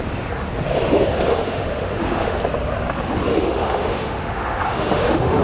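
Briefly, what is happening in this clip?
Skateboard wheels rolling on the concrete of a bowl.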